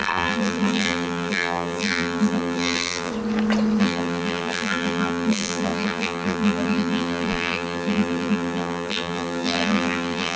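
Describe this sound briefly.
Close-miked mouth sounds of a person chewing and biting into shrimp dipped in garlic butter sauce, with scattered short clicks.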